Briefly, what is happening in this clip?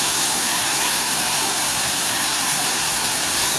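Waterfall crashing over rocks into a pool, a steady, unbroken rush of water.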